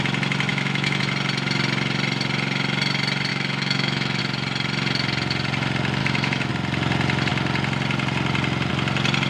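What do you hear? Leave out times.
Old Tossa motorcycle's small engine idling steadily at a constant pitch.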